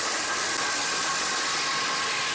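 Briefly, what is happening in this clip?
HMC 500 electric core drill boring a 500 mm hole in concrete under load: a steady, even rushing noise with a faint steady motor whine.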